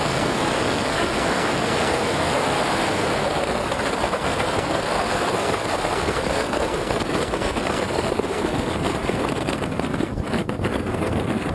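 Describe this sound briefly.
Opel Speedster at speed on a circuit, heard as a loud, steady rush of wind on the microphone over the engine and road noise.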